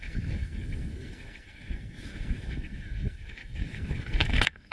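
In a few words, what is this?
skis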